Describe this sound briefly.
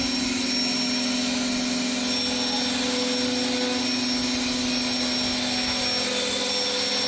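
CNC router spindle running at a steady high whine while a fine carving bit cuts into a solid wood board, over a steady machine hum.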